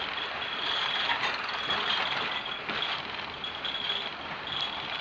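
Class 121 diesel railcar running along the line, heard from inside the passenger saloon: a steady rumble of engine and wheels on rail, with a high-pitched whine that keeps coming and going.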